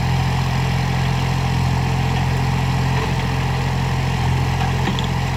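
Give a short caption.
Sonalika 20 hp mini tractor's diesel engine running steadily under load while it pulls a rotavator through the soil, with a higher whine over the engine note.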